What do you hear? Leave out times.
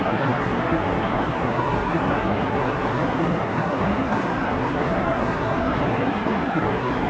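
Heavy rain falling steadily.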